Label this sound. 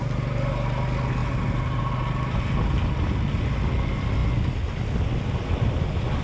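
motorbike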